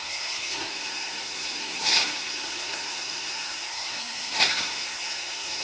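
Boiled, still-wet chicken pieces sizzling as they go into hot oil and fried onions in a steel pot. The sizzle starts suddenly and flares up twice, about two and four and a half seconds in, as more pieces drop in.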